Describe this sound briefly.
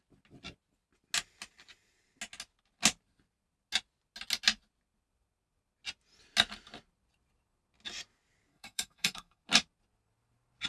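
Irregular sharp metallic clicks and taps of steel nuts and washers on threaded rods against an acrylic frame, made as the nuts are turned and tightened by hand. The clicks come singly and in quick little clusters, with quiet gaps between.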